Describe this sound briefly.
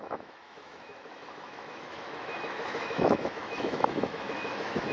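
Reversing alarm on a heavy earthmoving machine beeping in an even, repeated string over the machine's engine, which grows steadily louder as it backs closer.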